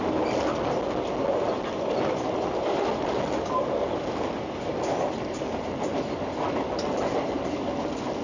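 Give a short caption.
Argo Parahyangan passenger train running at speed, heard from inside the coach: a steady rumble of wheels on rails with scattered clicks and knocks over the track.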